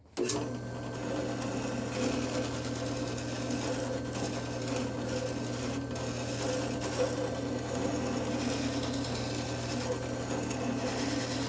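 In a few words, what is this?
drill press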